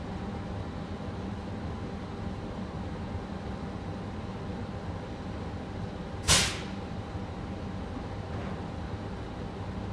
Recorded with Zoom H6 under bridge along the canal across from the steam releasing factory.
Huddersfield, UK, 7 February 2018, 16:00